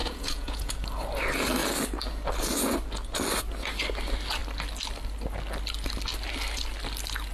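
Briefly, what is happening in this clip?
Close-miked eating of stir-fried glass noodles: steady chewing and mouth clicks, with four longer slurps spread through.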